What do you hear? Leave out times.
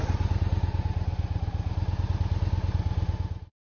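Motorcycle engine running with a rapid, low pulsing beat.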